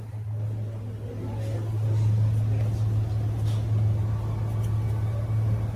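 Steady low hum of street traffic and idling vehicles at a city curb, with faint voices in the background.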